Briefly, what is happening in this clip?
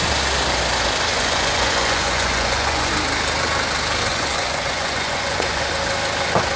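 A car engine idling steadily over outdoor background noise.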